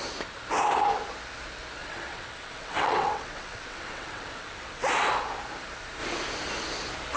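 A man exhaling sharply four times, about every two seconds, in rhythm with the reps of a single-arm resistance-band fly.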